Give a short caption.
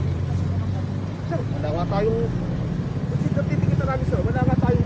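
Indistinct talking between voices over the steady low hum of a stopped vehicle's running engine.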